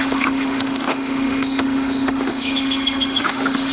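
Birds chirping with short high calls, including a quick run of repeated notes about halfway through, over a steady low hum; a couple of sharp knocks early on.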